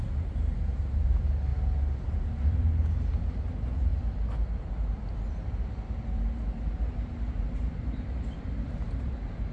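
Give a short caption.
Steady low rumble of city road traffic.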